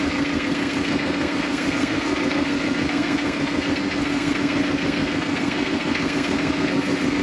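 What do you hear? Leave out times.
Fishing boat's engine running steadily at low revs: an even drone with a strong steady hum and a rapid low pulse, as the boat moves slowly while a longline is set.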